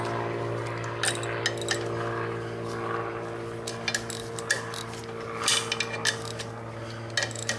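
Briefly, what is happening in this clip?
Socket wrench clinking and scraping on the steel clutch pressure plate bolts of a VW 1600 flywheel as they are snugged down, in scattered sharp metallic clicks. Under it a steady low hum of several held tones.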